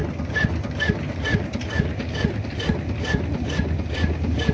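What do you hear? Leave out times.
Old Ruston & Hornsby stationary diesel engine running steadily.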